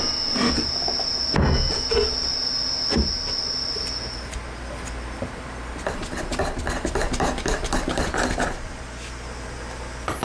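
A few separate knocks as a RYOBI ML-83S electric hand planer is seated in a plywood jointer jig. From about six seconds, a quick run of light metallic clicks and clinks follows for a couple of seconds as a steel threaded rod is turned into a hex coupling nut by hand.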